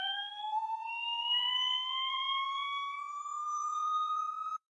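Drag-racing car's engine pulling hard in its last gear, its pitch climbing steadily and levelling off as the driveshaft speed rises. The sound cuts off abruptly near the end.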